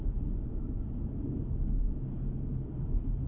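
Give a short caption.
Steady low rumble of a car's road and engine noise heard from inside the cabin while driving, with a faint hum and a few light clicks.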